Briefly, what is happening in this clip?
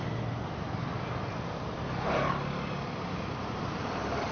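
Road traffic: motor scooters and cars running past on a two-lane road.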